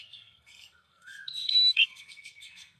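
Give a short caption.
Caged prenjak singing.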